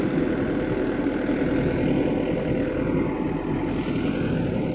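Crawler-track (chain-type) combine harvester running steadily at close range while harvesting paddy: the diesel engine and threshing machinery make a constant, loud hum.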